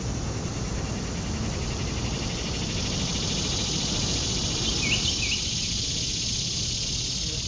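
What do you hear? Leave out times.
Woodland ambience: a steady high insect drone over a low rumble.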